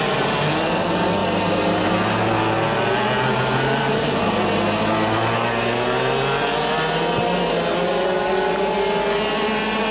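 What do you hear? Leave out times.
IAME X30 125cc two-stroke racing kart engines running hard as karts lap the circuit, their pitch rising and falling as they brake and accelerate through the corners.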